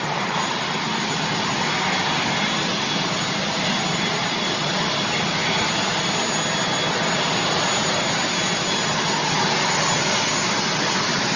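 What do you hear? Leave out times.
Twin-turboprop airliner's engine running on the ground: a steady rushing noise with a thin high whine, growing slowly louder as the plane is approached on foot.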